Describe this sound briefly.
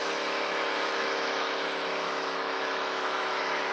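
Rat rod doing a burnout.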